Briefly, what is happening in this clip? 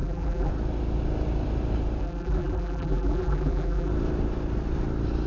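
Honda NC750X motorcycle's parallel-twin engine running at a steady cruise, with heavy wind and road noise on the bike-mounted microphone. There is no change in pitch.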